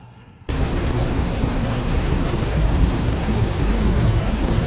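Crickets trilling faintly. Less than a second in, a loud, steady hiss cuts in abruptly and covers everything, with the crickets' high trill still audible above it.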